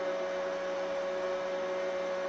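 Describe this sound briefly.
FLUX F457 electric motor driving an F427 sanitary drum pump, running steadily with a high whine as it pumps liquid through the nozzle into a bucket.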